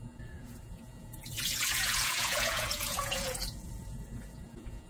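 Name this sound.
pouring water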